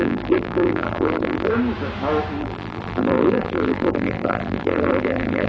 Jacksons Ln, Scarborough, UK - barry sheene classic 2009 ... practice ...
barry sheene classic 2009 ... practice ... one point stereo mic to minidisk ...
23 May 2009